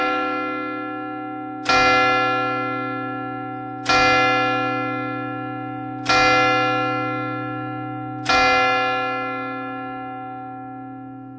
Grand Place, Harnes, France - Harnes - église St Martin - carillon automatisé
Harnes - église St Martin - Ritournelles automatisées et heures (10h et 11h)